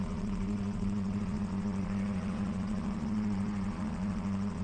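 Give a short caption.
Xenon gyroplane in flight, heard from on board: its engine and pusher propeller run at a steady power setting, a loud, even drone with a strong low hum and rushing wind noise.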